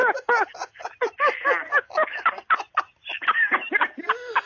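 A man laughing into a stage microphone in rapid, short, high-pitched giggles instead of speaking his line: the performer corpsing, breaking up with laughter in character.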